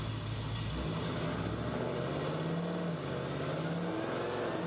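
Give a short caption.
Dodge Charger's V8 running at a steady idle on a chassis dynamometer.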